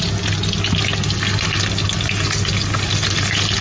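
Shallow oil sizzling and crackling in a frying pan around sticky-rice rolls and slices of Vietnamese pork sausage, with frequent small pops. A steady low hum runs underneath.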